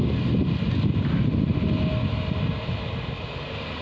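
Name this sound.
excavator engine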